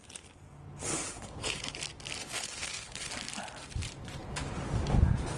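Thin plastic packaging bag crinkling and rustling as a network cable is handled and unwrapped, with many small crackles. There are a few soft low bumps in the last couple of seconds as things are set down.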